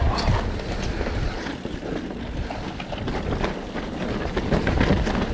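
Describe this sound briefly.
Wind buffeting the microphone over the rumble and rattle of an enduro bike riding a rough trail, with scattered knocks from the bumps.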